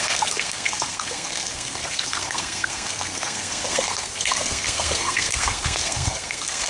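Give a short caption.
Shallow tidal river water trickling and lapping at the edge of a stony, muddy bank, with many small irregular drips and splashes.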